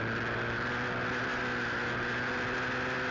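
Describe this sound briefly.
Flat-track racing motorcycle engine at race speed, heard from a camera mounted on the bike.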